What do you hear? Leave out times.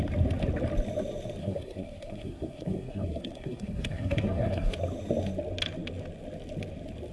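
Water sloshing and bubbling as picked up by a camera underwater.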